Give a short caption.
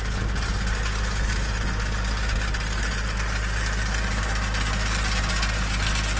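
Tractor engine running steadily under load while pulling an onion digger through the soil.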